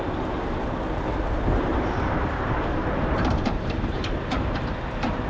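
Car-transporter truck running steadily, with a run of light clicks in the middle.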